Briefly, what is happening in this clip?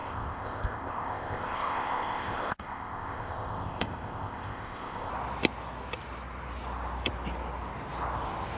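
Pickaxe blows biting into hard, stony soil.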